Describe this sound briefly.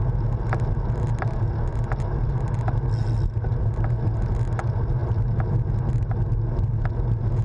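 Wind buffeting an action camera's microphone on a moving road bike, a steady low rumble mixed with tyre noise on tarmac, with scattered small clicks and rattles throughout.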